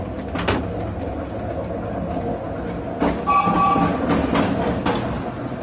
Spain, Bunyola, Ferrocarril de Sóller - Vents ferroviaires / Rail winds (2)
17 April, 18:06